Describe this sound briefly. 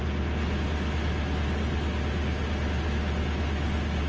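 DynAero MCR01 ultralight's engine and propeller droning steadily in level cruise, heard inside the cockpit with rushing airflow noise. The pitch and level hold constant throughout.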